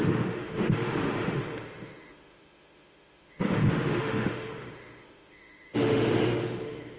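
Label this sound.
handling noise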